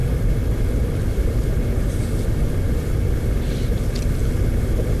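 Steady low rumble of classroom background noise, with a few faint, brief rustles about two and four seconds in.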